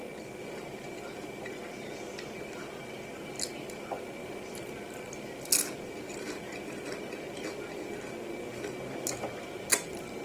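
Close-miked chewing of loaded tortilla-chip nachos: wet, squishy mouth sounds with a few sharp mouth clicks, the loudest about five and a half seconds in and about ten seconds in.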